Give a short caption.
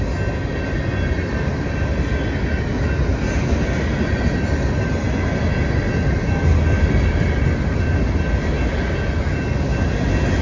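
A long freight train of covered hopper cars rolling past: a steady, loud rumble of wheels on rail, with brief high wheel squeals a few times.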